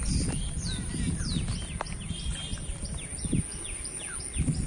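Bird calls, short falling chirps: a few spaced ones at first, then a quick run of about three a second. Underneath is a steady low rumble with some thumps, and there is one sharp click about two seconds in.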